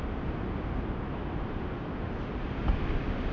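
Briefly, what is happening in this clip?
Ocean surf breaking and washing ashore, with wind buffeting the microphone in gusts.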